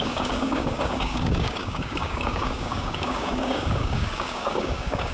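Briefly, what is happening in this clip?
Mountain bike descending a rocky dirt trail: tyres rolling over dirt and loose rock, the bike rattling, and wind on the microphone.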